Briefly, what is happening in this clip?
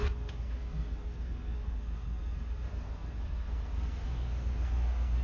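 GMC Sierra pickup truck's engine running at low speed as the truck reverses slowly: a steady low rumble.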